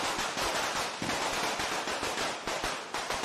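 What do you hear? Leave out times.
Fireworks going off in a rapid, almost unbroken rattle of firecracker bangs and crackling while they throw showers of sparks. A few momentary lulls break it.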